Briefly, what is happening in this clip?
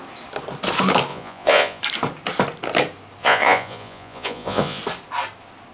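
Kitchen handling sounds while a Milo-and-milk drink is made in a plastic cup.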